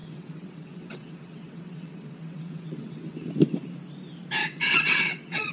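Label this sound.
rooster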